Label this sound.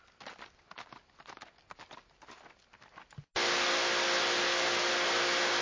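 pressure washer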